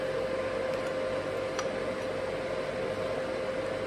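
Steady machine hum and hiss with one constant mid-pitched tone, like a cooling fan running, and a couple of faint light ticks.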